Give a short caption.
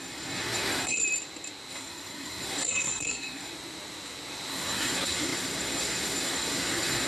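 Steel bearing races clinking as a through-feed duplex surface grinder pushes them out.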